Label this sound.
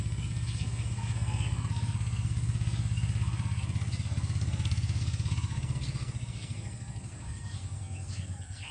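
engine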